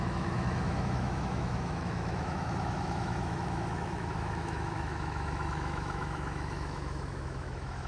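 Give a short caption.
A heavy truck's diesel engine running.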